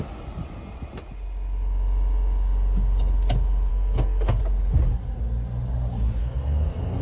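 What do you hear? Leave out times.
Inside the cab of a 1992 Honda Acty mini truck.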